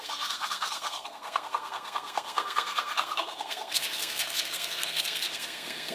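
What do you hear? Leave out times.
Teeth being brushed with a toothbrush.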